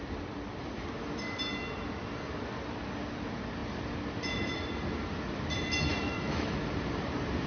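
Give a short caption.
MBTA Green Line light-rail trains in an underground station: a steady rumble and hum from a train on the tracks.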